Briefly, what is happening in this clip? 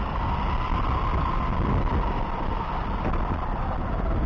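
Radio-controlled car heard from its own onboard camera: a loud rumble of tyres on asphalt and wind on the microphone, with the motor and drivetrain whine rising and falling as it speeds up and slows through the corners.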